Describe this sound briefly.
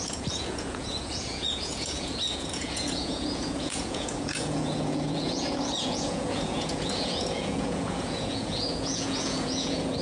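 Small birds chirping in many short, quick calls throughout.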